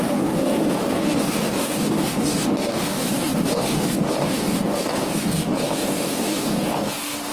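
Metal ladle scraping and knocking irregularly against a wok as rice noodles are stir-fried, over a steady frying sizzle.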